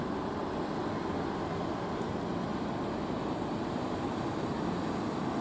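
Large diesel buses driving past at close range, their engines giving a steady low drone that grows a little louder just after the start.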